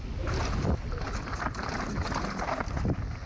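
Wind buffeting the microphone of a camera riding on a downhill mountain bike at speed, mixed with the rush of knobby tyres on a dirt trail and the bike knocking and rattling over bumps.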